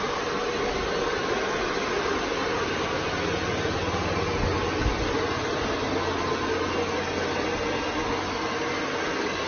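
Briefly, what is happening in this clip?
Handheld hair dryer blowing steadily on hair, a constant rush of air with a steady hum.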